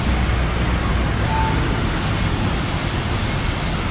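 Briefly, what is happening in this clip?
Steady road traffic noise: a continuous mix of car and truck engines and tyres. A faint, high, short tone repeats through much of it.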